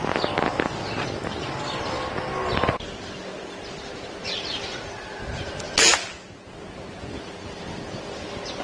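A single air-rifle shot about five and a half seconds in: one sharp crack, by far the loudest sound, dying away within half a second.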